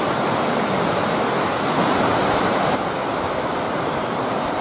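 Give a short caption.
Steady rushing noise of flowing water.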